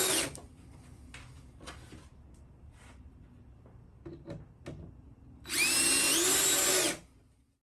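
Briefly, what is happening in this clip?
DeWalt cordless drill driving screws through a plywood top into the box sides.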